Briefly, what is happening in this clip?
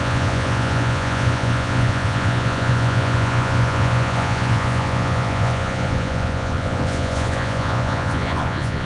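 A ferry's engine running steadily under way, a constant low drone with several steady tones above it, over a hiss of churning water.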